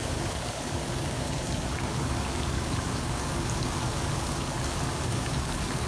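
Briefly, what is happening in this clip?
Green chicken karahi frying in oil in a karahi, a steady sizzle with small crackling pops.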